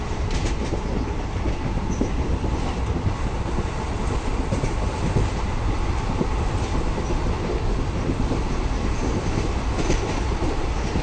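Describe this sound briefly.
Indian Railways ICF passenger coach running at speed, heard from its open doorway: a steady rumble of wheels and bogies on the track, with clattering and a few sharper knocks scattered through it.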